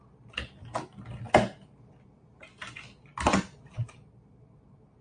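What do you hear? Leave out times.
Computer keyboard typing.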